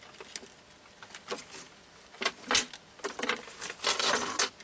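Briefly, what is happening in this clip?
Irregular clicks, taps and rustles of small parts and cardboard being handled on a wooden workbench.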